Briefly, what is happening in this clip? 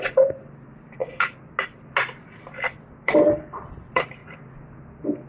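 A metal spoon scraping and tapping against a plate and the rim of a steel mixer jar as grated coconut and coriander leaves are pushed into the jar: about a dozen sharp, irregular clicks and taps, a few with a short clink.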